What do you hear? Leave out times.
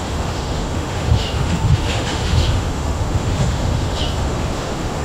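Outdoor ambience.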